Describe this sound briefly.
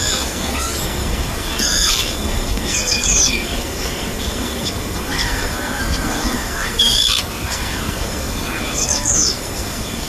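Several wild birds calling: a sharp, high call that sweeps downward recurs about half a dozen times, with softer chirps and whistles between, over a steady low rumble.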